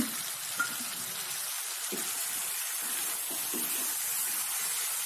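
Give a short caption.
Chicken and onion-tomato masala frying in oil in a steel kadai, a loud, steady sizzle.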